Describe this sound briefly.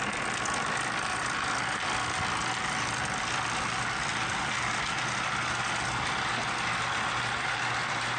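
HO scale model train running along the track: a steady electric motor hum and whine, with fine rapid clicking of the wheels over the rail joints.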